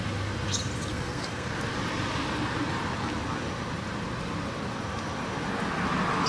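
Steady roadside traffic noise from motorbikes and other vehicles, with two brief sharp high-pitched sounds, one about half a second in and one near the end.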